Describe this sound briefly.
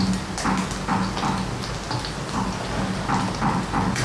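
Chicken skins frying in hot rendered chicken fat in a wok: an irregular, rain-like crackling and popping as the skins crisp.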